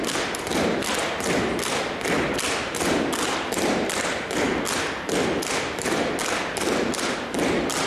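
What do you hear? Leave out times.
Drill team stomping and clapping in unison on a gym floor, echoing: a few spaced strokes.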